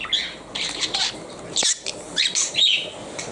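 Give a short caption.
Budgerigar chattering: a running series of short, high chirps and warbling notes.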